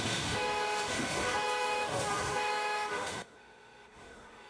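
Car alarms sounding in repeated honking tones right after a large explosion, set off by the blast, over a steady background rush. The sound cuts off abruptly almost three and a half seconds in, leaving a faint background.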